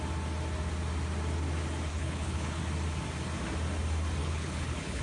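Heavy engine idling with a steady low hum, the sound of construction machinery running at rest.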